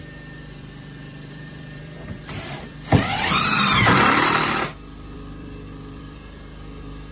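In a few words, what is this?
cordless drill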